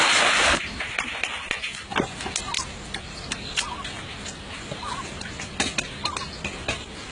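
Water splashing loudly as people throw water by hand, cutting off suddenly about half a second in. A few sharp knocks follow, then faint ticks of handling.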